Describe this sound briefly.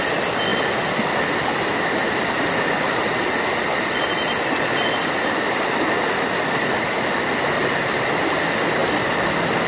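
Steady insect chorus: a constant high chirring over a hiss.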